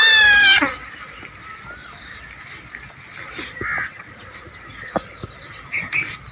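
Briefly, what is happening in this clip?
Kitten meowing: two long, high meows.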